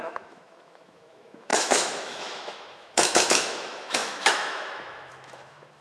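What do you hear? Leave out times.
Airsoft guns firing single shots at irregular intervals: sharp cracks.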